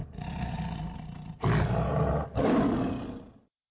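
Tiger roaring: a quieter growling call for the first second and a half, then two loud roars in quick succession before the sound stops.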